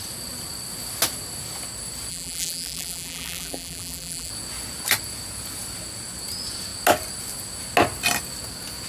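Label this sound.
cleaver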